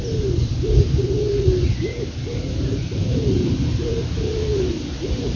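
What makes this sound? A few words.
goose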